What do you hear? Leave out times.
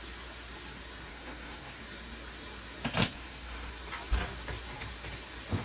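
Chef's knife chopping an onion on a plastic cutting board.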